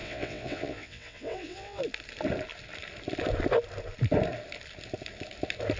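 A diver's muffled voice underwater, a short wavering sound about one and a half seconds in, over a steady fine crackle of clicks in the water, with one sharper click a little before four seconds.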